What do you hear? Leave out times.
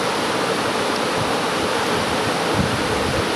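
River water rushing steadily, an even, unbroken rush with no change in level.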